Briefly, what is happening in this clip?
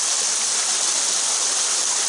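Water running steadily through a small breach opened in a beaver dam, the pond draining out through the gap.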